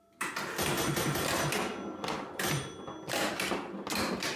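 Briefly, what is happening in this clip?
1950 Gottlieb Madison Square Gardens electro-mechanical woodrail pinball machine in play.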